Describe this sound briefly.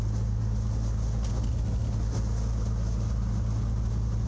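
Steady low engine and road drone of a Citroën CX heard from inside its cabin while driving.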